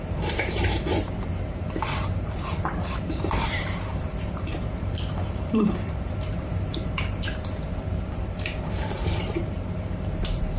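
A small plastic spoon scraping and clicking against the inside of a paper cup, scooping out soft food, with faint wet eating sounds. Soft scattered clicks over a steady faint hum.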